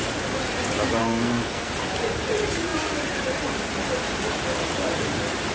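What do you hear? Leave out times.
Heavy rain pouring down steadily: a loud, even hiss.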